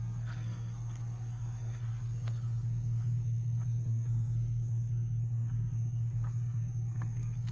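An engine running steadily with a deep, even hum. It gets a little louder about three seconds in and eases off again near the end.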